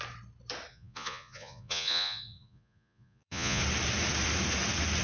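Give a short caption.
A few faint ticks.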